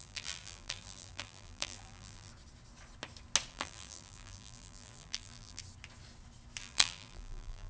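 Chalk writing on a blackboard: faint, irregular taps and scratches of chalk strokes, with a few sharper taps a little past halfway and near the end, over a steady low room hum.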